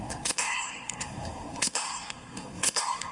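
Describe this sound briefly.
Suppressed Beretta M9A3 9mm pistol with a Griffin Armament Revolution 9 suppressor firing subsonic rounds: about a dozen muffled shots, each answered by the ringing clang of a steel plate hit downrange.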